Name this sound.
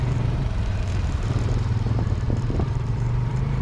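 ATV engine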